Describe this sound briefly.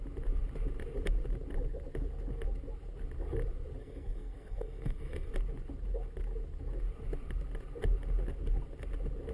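Wind rumbling steadily on the microphone of a GoPro mounted on a boat on choppy harbor water, with scattered sharp snaps and knocks.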